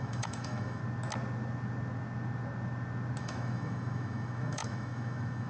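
Computer mouse clicking a handful of times at irregular intervals, two of the clicks in quick succession near the middle, over a steady low electrical hum.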